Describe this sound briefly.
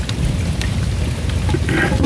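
Steady rain falling on wet ground, with runoff water running under a wooden fence.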